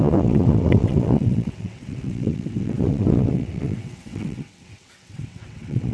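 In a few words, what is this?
wind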